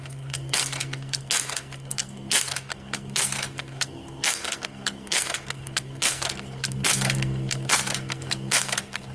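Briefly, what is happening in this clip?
Umarex H&K MP5 K-PDW CO2-powered BB gun firing shot after shot.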